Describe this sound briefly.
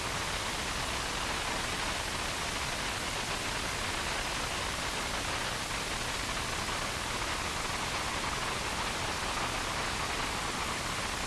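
English Electric Lightning's Rolls-Royce Avon turbojet running at full afterburner (reheat) on a ground run: a loud, steady rush of jet noise with no change in pitch or level.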